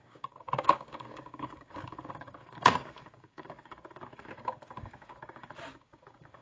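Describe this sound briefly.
Clear plastic cutting plates and a metal cutting die clicking and knocking as they are handled and fed into a hand-cranked die-cutting machine.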